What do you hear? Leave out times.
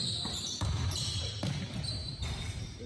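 A basketball bouncing on a hardwood gym floor, with sneakers squeaking, while spectators and players talk and call out, all echoing in a large hall. The sounds come in bursts.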